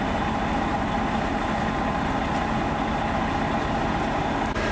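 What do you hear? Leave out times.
A heavy engine running steadily with a constant hum.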